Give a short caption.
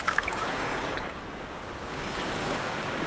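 Sea waves washing over shoreline rocks, swelling and falling back.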